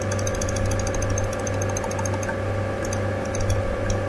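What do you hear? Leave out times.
Computer mouse and keyboard clicking in short groups, some as quick even runs of ticks, over a steady low electrical hum.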